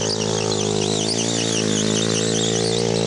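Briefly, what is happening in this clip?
Small stunt motorcycle's engine held at high revs while its rear tyre squeals against the pavement in a burnout.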